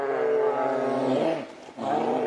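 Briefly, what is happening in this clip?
Two grizzly bears fighting, giving loud, drawn-out roaring bawls one after another, four calls in all, each falling in pitch as it ends.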